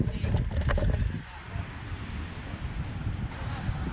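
Wind buffeting the camera microphone. In the first second and a half there are a few knocks and rattles as a pumpkin is handled on the wagon's metal mesh bed.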